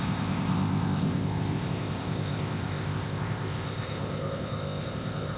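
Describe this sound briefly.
1990 Kaeser DS200 150 HP rotary screw air compressor running with a steady electric hum.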